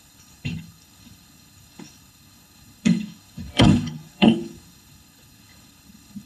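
Footsteps crunching in snow close to the microphone: one light step about a second in, then three heavier steps at a walking pace, the middle one loudest.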